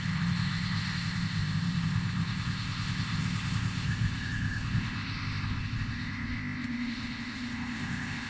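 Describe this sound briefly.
Motorcycle engine running at a steady cruise, heard from on board the moving bike, with constant wind and road rush.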